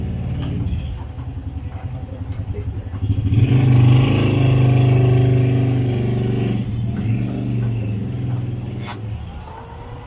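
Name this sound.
vehicle engine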